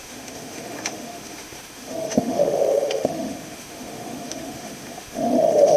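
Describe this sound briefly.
A swimmer's breathing heard underwater.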